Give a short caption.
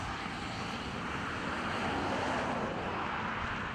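Wind rushing and gusting over the microphone, swelling and easing in waves.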